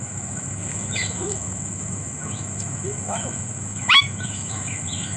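Alexandrine parakeet giving one short, loud squawk about three and a half seconds in, with a few soft chirps before it. A steady high insect drone runs underneath.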